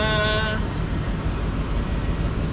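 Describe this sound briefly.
Lexus GX460's 4.6-litre V8 idling as the SUV creeps slowly forward, a steady low rumble.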